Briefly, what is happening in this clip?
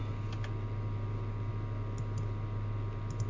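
Scattered faint clicks of a computer mouse and keyboard over a steady electrical hum.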